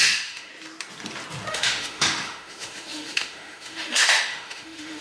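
Clear plastic clamshell container being handled and pried open, the plastic crackling and clicking in three short bursts.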